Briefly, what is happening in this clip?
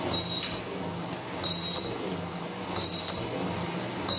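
Metal shaper running a light finishing cut on steel, 10 thousandths deep with 10 thousandths feed per stroke.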